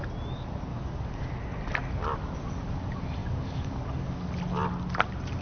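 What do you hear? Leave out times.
Water birds giving short, nasal, pulsed calls now and then over the soft steady sound of a calm lake.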